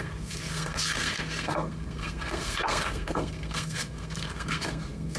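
Glossy pages of a thick photobook being turned by hand: several quick paper swishes and rustles, the loudest about two and a half seconds in, over a faint steady hum.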